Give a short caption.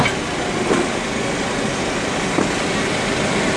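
Passenger railcars rolling slowly past at close range.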